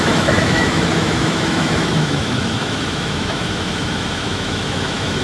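Komatsu demolition excavator's diesel engine running steadily, a little quieter in the second half.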